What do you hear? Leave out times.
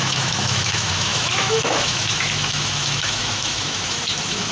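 Puff-puff dough balls deep-frying in hot sunflower oil: a steady sizzle dotted with crackles and pops.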